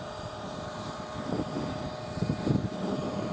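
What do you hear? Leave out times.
A 450-size electric radio-controlled model helicopter, a scale AS350 Squirrel, in flight, its motor and rotor giving a steady high whine.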